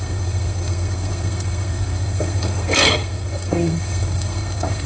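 Leftover onion bits sizzling in hot oil in a nonstick pan while a spatula and a wooden spoon stir and scrape them, with one louder scrape or clatter about three seconds in. A steady low hum runs underneath.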